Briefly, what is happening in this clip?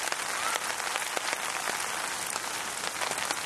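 Steady rain falling, a dense even patter of drops that holds at the same level throughout.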